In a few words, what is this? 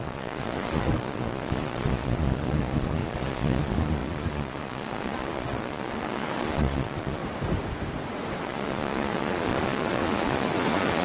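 ocean waves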